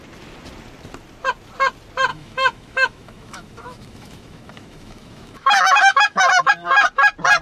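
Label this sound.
goose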